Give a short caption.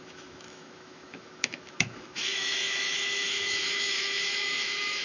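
Small electric precision screwdriver running with a steady whine as it backs out a phone's mid-frame screws.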